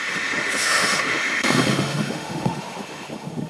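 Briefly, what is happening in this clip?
Wood lathe turning a wooden vase blank while a hand-held gouge cuts into it, a rough scraping, rasping cut with many short catches, over the lathe motor's steady whine.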